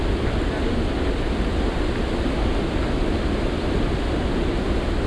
canou drivers on the lippe, here a specially prepared piece of the river
soundmap nrw - social ambiences and topographic field recordings